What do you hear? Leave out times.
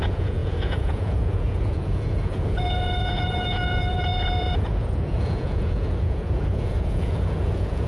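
Freight train of tank cars and boxcars rolling across a steel truss railroad bridge, a steady low rumble.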